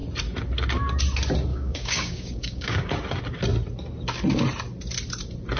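Small pieces of aluminum foil crinkling as fingers push them into the neck of an empty plastic 2-liter soda bottle, with irregular light clicks and plastic crackles.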